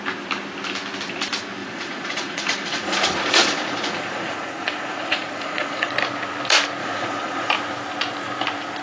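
Model trains running on a model railway layout: irregular light clicking of wheels over rail joints and points, over a faint steady hum, with two sharper clicks about three and a half and six and a half seconds in.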